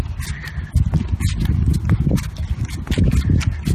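Footsteps walking along a sidewalk: a run of low, muffled knocks, several a second.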